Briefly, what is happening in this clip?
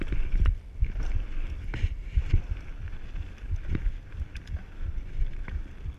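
Mountain bike descending fast over a loose gravel and rock trail: tyres crunching over stones, frame and components rattling and knocking over bumps, with wind buffeting the microphone.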